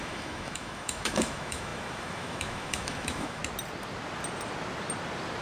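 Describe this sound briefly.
Hammer driving a tent stake into the ground.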